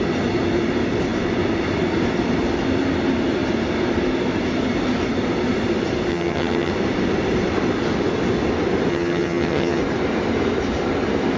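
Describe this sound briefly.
Train running past on the track.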